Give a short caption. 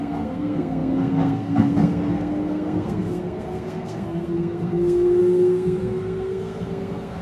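Mitsubishi GTO-VVVF inverter and traction motors of a Keikyu 600 series train whining, the tones climbing slowly in pitch as the train accelerates away from a station, over steady running rumble.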